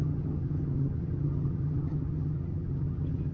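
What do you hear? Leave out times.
Steady low rumble inside the cabin of an Airbus A350-900 climbing after take-off: its Rolls-Royce Trent XWB engines at climb power together with airflow over the fuselage.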